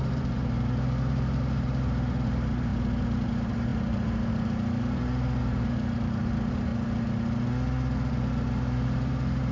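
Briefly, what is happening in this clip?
Snowmobile engine idling steadily.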